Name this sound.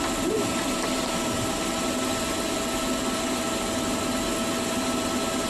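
milling machine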